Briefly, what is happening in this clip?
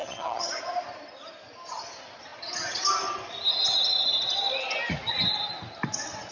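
A basketball being dribbled and bounced on a hardwood gym floor during play, with distant voices of players and spectators echoing in the large hall. Several short high squeaks come and go throughout.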